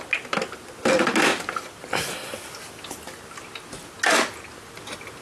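Plastic clicks and knocks as the filled water tank of a Crane elephant ultrasonic humidifier is lowered and seated onto its base, with a short louder burst of noise about four seconds in.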